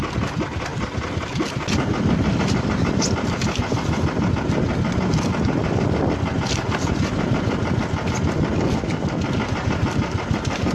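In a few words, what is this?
boat engine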